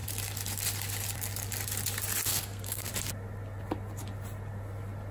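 Plastic bread bag crinkling as it is handled, stopping about three seconds in; a light tap follows about a second later. A steady low hum runs underneath.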